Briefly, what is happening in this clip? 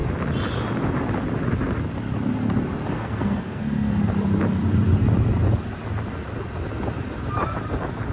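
Riding on a moving scooter: wind rumbling on the microphone over the scooter's engine and road noise, rising and falling in loudness.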